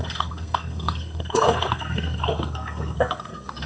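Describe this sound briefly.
Vehicle engine running with a low, steady hum, with many irregular clicks and knocks on top.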